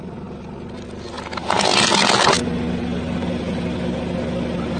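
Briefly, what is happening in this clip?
Plastic toys crushed under a car tyre on concrete.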